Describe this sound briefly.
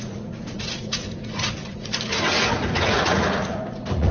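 Metal baking sheet being pulled out across an oven rack.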